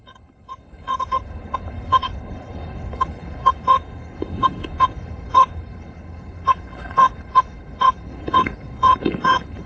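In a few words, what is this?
metal detector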